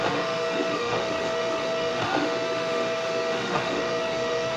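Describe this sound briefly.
Homemade 3D printer's stepper motors running as the nozzle lays down PLA, a steady whine of several tones with faint regular ticks.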